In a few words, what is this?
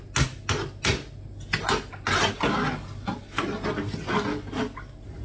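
water tap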